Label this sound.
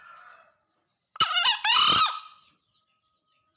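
junglefowl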